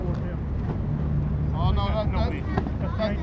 an excerpt from our wld2017 soundwalk